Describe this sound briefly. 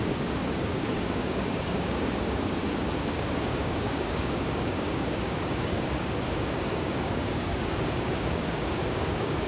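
Whitewater of the Partnach river rushing steadily through the narrow rock gorge.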